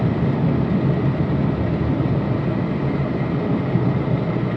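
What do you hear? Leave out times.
Steady noise of a car on the move, heard from inside the cabin: engine and tyre noise on the road.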